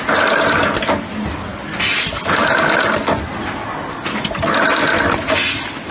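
Automatic wire-harness spot-taping machine running its wrapping cycle three times, each cycle about a second of motor whirring with rapid clicks, roughly two seconds apart.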